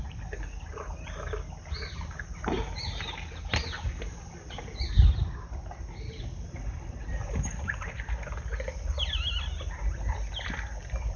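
Grey langurs scuffling and shifting about close by while being hand-fed, with a few brief high squeaks. A sharp click comes about three and a half seconds in and a dull thump a little later.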